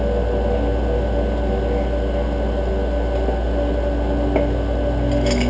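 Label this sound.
hum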